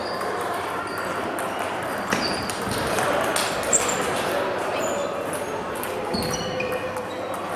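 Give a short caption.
Table tennis ball clicking off bats and the table in rallies, one short sharp tick after another, over steady background voices in a sports hall.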